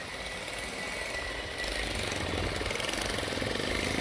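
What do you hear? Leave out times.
Motorcycle running on the road during a ride, a continuous rumbling engine and road noise with no break.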